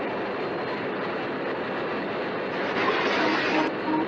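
Steady rushing background noise of an airliner flight deck, as on a cockpit voice recording, growing louder about three seconds in, with a sharp click just before the end. A repeating warning tone starts to sound just before the end.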